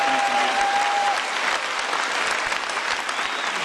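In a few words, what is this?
applause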